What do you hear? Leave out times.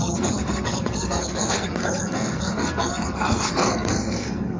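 Chalk scraping and tapping on a chalkboard as words are written.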